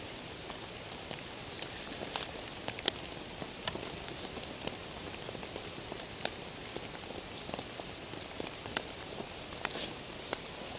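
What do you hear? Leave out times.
Steady rain falling.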